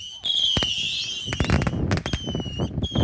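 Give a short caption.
Fireworks going off: a shrill whistle, wavering and slowly falling in pitch, sounds in several stretches. Sharp bangs break in between.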